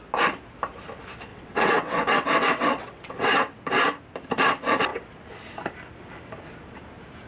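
Hand rasp scraping across the end of an ash axe handle, shaping it down to fit the axe head's eye. About a dozen short strokes come in quick runs, then they stop about five seconds in.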